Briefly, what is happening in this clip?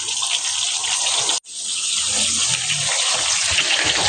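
Hot oil sizzling steadily as banana fritters deep-fry in a wok.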